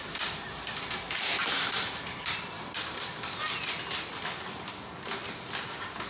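Willow rods of a coracle frame being handled and trimmed by hand: irregular clicks, snaps and scraping rustles of the green willow, with a louder cluster about one and a half seconds in.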